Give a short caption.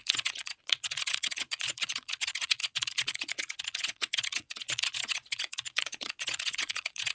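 Fast typing on a mechanical keyboard with Kailh BOX Night Firefly clicky switches, GMK ABS keycaps, an FR4 plate and an aluminum case: a dense run of sharp clicks.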